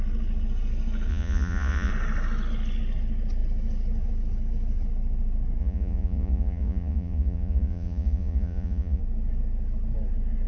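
Car engine idling, heard from inside the cabin: a steady low rumble with a constant hum.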